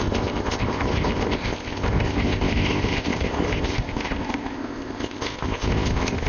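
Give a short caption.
Mountain bike rolling fast down a dry, loose dirt trail: tyres crunching over dirt and roots while the bike rattles and clatters with many small knocks.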